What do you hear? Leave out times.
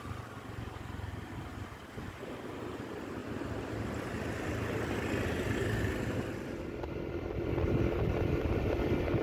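Wind rushing over the microphone while riding a motorcycle in traffic, over the steady hum of the engine and tyre noise.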